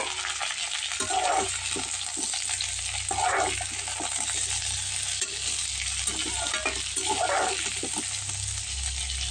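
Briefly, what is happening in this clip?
Vegetables (pointed gourd, cauliflower, onion and fresh potato) frying in oil in a kadhai with a steady sizzle, and a spatula stirring them with short clicks against the pan.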